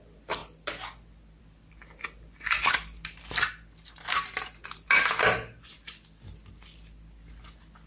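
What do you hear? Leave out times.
Pink slime being squeezed, stretched and kneaded by hand: irregular sticky crackles, pops and squelches that come in bunches with short gaps.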